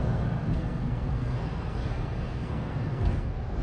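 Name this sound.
tram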